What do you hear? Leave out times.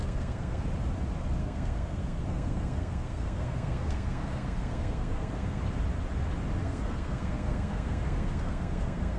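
Steady rumble of a Volvo B9R multi-axle coach on the move, engine and road noise heard from inside the cabin.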